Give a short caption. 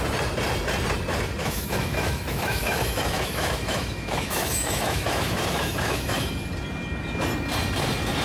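Freight train of covered hopper cars rolling past close by: a steady rumble with continual clacking of wheels over the rail joints.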